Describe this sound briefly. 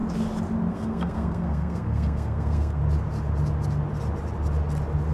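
Gloved hand rubbing and brushing black gel stain onto a carved Monterey cypress wood stand: soft, irregular scratchy strokes over a steady low hum.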